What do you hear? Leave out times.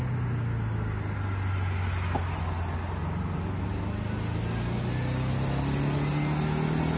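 Turbocharged 2016 Subaru BRZ's FA20 flat-four engine accelerating and shifting, its note rising and falling.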